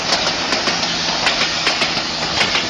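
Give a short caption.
A steady low engine hum.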